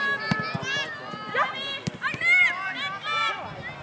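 Footballers on an outdoor pitch shouting short calls to one another during play, several high-pitched women's voices, with a few sharp knocks in between.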